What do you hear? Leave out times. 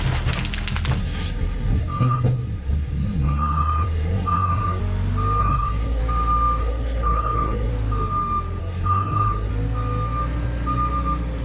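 Trencher engine working under changing load, its pitch rising and falling.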